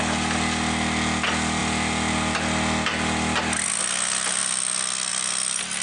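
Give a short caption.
Corded electric hammer drill hammering into concrete, running almost without a break, with a few brief let-ups in loudness.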